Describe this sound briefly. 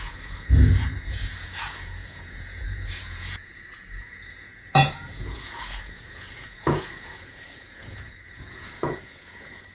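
Hands mixing and kneading damp, crumbly jowar (sorghum) flour in a stainless steel bowl: soft rustling and squishing of the dough, with a handful of short knocks against the steel bowl.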